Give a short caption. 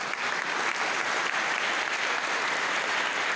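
A hall full of cadets applauding: a few scattered claps.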